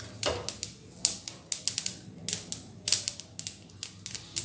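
Sesame seeds crackling as they dry-roast on low heat in a frying pan: irregular sharp pops, a few a second. The crackle is the sign that the sesame is toasting.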